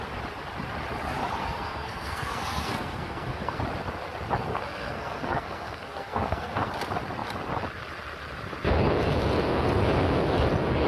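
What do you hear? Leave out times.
Wind rushing over the microphone on a moving scooter, with road and motor noise underneath.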